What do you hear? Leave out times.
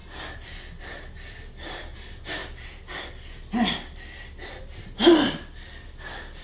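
A man panting fast and hard from heavy exertion late in a ten-minute kettlebell snatch set.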